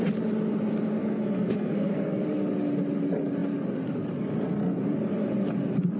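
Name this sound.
vehicle engine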